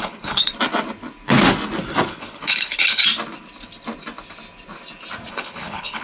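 Metal clicks and light scrapes of a camping stove's hose connector being screwed onto a screw-thread gas canister, with one louder knock about one and a half seconds in.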